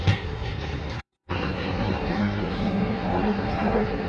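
Busy eatery din: steady low rumble and clatter with indistinct background voices, a sharp clack just after the start, and a brief drop to total silence a little over a second in.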